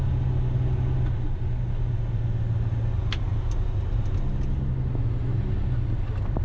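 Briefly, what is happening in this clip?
Diesel engine of a Western Star tipper truck heard from inside the cab, a steady low drone.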